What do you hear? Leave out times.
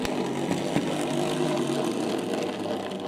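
Electric motor of a model railway locomotive whirring as the train runs along the track, with light clicking from the wheels on the rails.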